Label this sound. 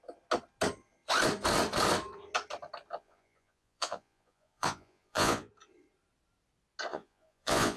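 cordless drill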